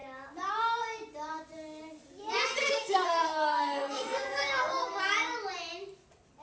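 Children's high-pitched voices talking and calling out with no clear words, loudest from about two and a half to five and a half seconds in.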